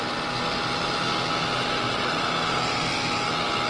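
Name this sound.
heat gun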